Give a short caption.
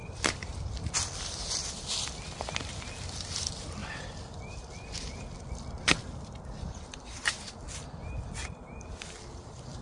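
Cold Steel BMFDS steel shovel blade digging into leaf litter and soil, with irregular sharp chops and scrapes as the blade bites in and lifts dirt.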